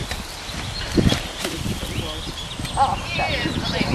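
Horse getting up from a roll in arena sand, with a dull thud about a second in.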